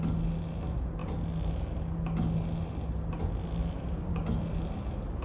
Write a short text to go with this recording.
glockenmechanik aufgenommen im glockenturm, mittags, soundmap nrw: social ambiences/ listen to the people - in & outdoor nearfield recording